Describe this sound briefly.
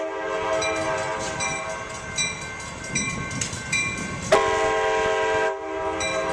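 A passenger train rolling past with wheel clatter and a steady high whine.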